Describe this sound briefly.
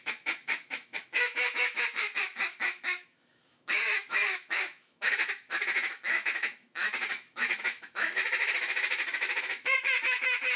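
Duck Commander 'The Ringer' single-reed acrylic duck call blown in long runs of rapid quacks. The runs are broken by a few short pauses.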